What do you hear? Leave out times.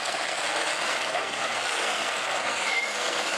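Several demolition-derby cars' engines running and revving together, their pitches rising and falling as the cars push and ram one another.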